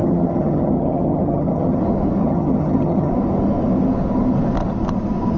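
Steady wind rumble on the camera microphone and tyre noise from a bicycle riding on asphalt, with road traffic running alongside. Two light clicks about four and a half seconds in.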